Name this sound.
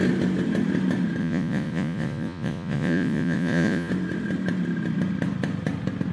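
motorcycle engine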